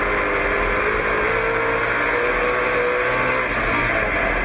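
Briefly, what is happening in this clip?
Dirt-track race car engine at racing speed, heard from inside the cockpit.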